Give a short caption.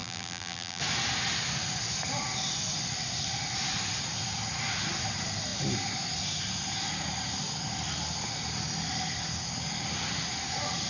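Steady high-pitched drone of insects in the woods, with a few faint clicks and taps.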